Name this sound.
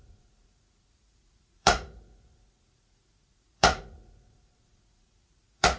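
practice pad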